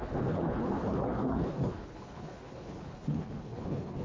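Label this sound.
rumble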